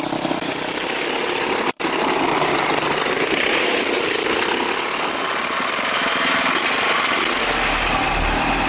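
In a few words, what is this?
kart engine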